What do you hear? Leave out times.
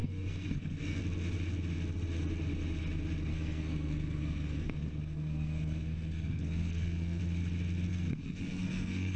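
Motorcycle engine running at a steady cruise, heard from the moving bike.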